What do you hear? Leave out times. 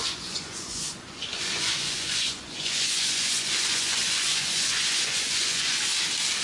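Gloved hands working hair dye remover through wet hair.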